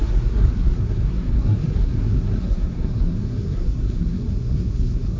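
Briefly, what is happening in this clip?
A car driving on the road, heard from inside the cabin: a steady low rumble of road and engine noise.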